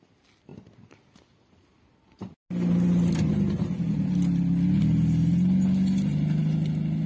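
GAZelle light truck's engine running steadily with a slightly wavering pitch as the truck pulls away loaded with logs. It comes in suddenly about a third of the way in, after a few faint clicks.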